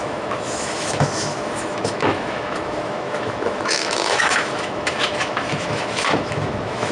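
Paper rustling and light taps as the paper band is slid off a new hardcover planner and the planner is handled on a desk. There is a sharp tap about two seconds in, a run of rustling around the middle, and another sharp tap near the end.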